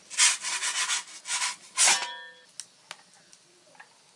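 Metal pizza peel scraping across the metal shelf of a brick wood-fired oven in three or four short strokes, the last leaving a brief metallic ring. A few faint crackles from the log fire follow.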